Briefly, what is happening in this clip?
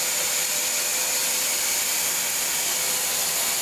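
Heavy rain falling steadily, a dense even hiss, with a faint steady hum underneath.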